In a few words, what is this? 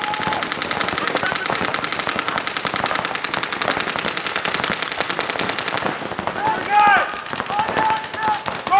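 paintball marker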